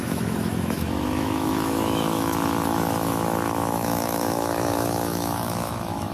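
An engine passing by: a steady hum with many overtones that rises in pitch about half a second in, grows loudest around the middle, then fades.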